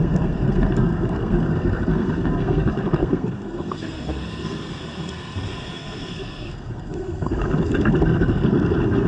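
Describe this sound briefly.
Scuba diver breathing through a regulator, heard underwater. Three slow breath cycles: each starts with a hiss as the diver inhales.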